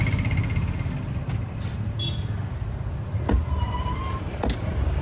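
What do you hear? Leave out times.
Heavy curved chopper knife striking a wooden log chopping block as stingray is cut, sharp knocks at irregular intervals. Steady traffic rumble underneath.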